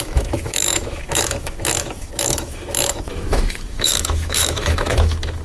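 Hand socket ratchet clicking in short back-and-forth strokes as it turns a heavily corroded nut on a car battery's terminal clamp.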